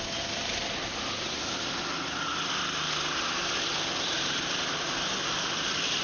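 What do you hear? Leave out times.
A pack of Sodi rental racing karts running at speed, several small engines at once. Their engine notes rise and fall as the karts pass and accelerate out of the corners.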